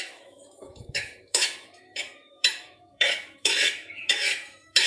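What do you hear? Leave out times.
Metal spoon clinking and scraping against the bottom and sides of a pressure cooker while stirring melting butter.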